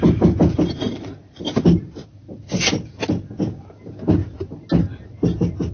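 Light, irregular knocks and rubbing as hands and a tape measure handle PVC drainage pipe fittings, with a brief scraping sound about two and a half seconds in.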